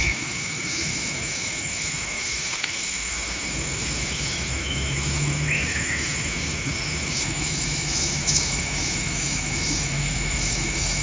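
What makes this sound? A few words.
insects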